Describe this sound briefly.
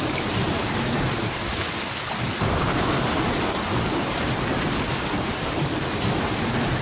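Steady rain with thunder.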